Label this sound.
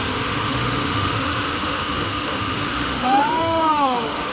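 vacuum cleaner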